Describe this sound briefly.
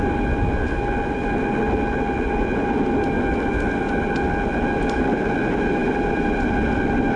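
Backfire Zealot electric skateboard's motor whining, its pitch drifting slowly up and down with speed, over a steady rumble.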